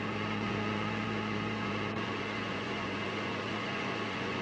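Steady cockpit noise of a Tu-22 bomber: an even drone and hiss with a constant low hum, unchanging throughout.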